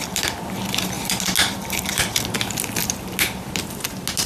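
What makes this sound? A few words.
soap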